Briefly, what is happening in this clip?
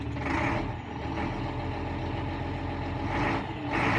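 Scania 93M truck's 280 hp turbo-intercooled diesel engine, a 9-litre inline six, running steadily just after a start.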